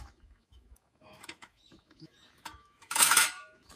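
Light metal clicks as a small folding stainless-steel fire pit is handled, then a loud clatter lasting about half a second, about three seconds in, as it is set down on gravel.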